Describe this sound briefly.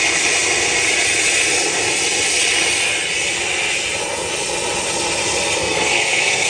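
Arcair Slice exothermic cutting rod burning in an oxygen stream, a loud steady hiss as it lances through a seized steel pin in an excavator bucket.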